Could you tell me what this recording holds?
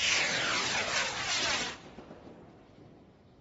Sound effects > Natural elements and explosions
A fireworks rocket launching. Likely illegal firework haul by some group at 4AM on Jan 1st 2026 in a Berlin park recorded via Motorola Moto G34 5G. Less windy track extracted, normalized and sliced.
starting, firework, launch, start, fireworks, nye, whoosh, launching